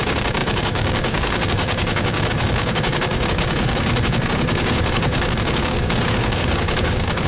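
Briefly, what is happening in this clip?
Top fuel dragster's supercharged nitro V8 idling, heard from right above the engine: loud and steady.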